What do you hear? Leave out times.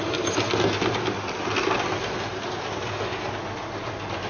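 Märklin H0 model train running on metal M-track: the locomotive's small motor whirs and the wheels click over the rail joints.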